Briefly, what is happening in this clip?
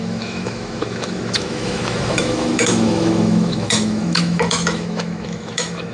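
Metal spoon clinking and scraping against a plate while scooping up leftover chickpeas and broth: a string of sharp clinks, irregularly spaced.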